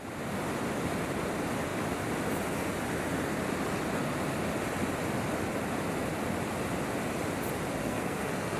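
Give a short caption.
Fast river water rushing over a rocky riffle.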